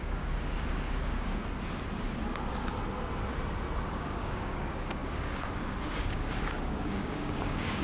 Bahnhofstraße, Eisenach, Germany - Eisenach ambience - inside and outside train station
Reverberant interior space, vehicle and people.
Recording gear: LOM MikroUsi Pro, Zoom F4 field recorder.
Thüringen, Deutschland, July 2020